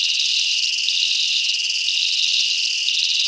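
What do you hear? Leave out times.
Steady insect chorus: a continuous high-pitched trilling with a regular pulsing beat, unchanging throughout.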